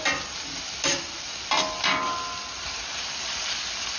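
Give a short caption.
A metal spatula scraping and clanking across a flat-top griddle as it tosses diced ham, bacon, sausage, mushrooms, onions and peppers, over a steady sizzle of the frying food.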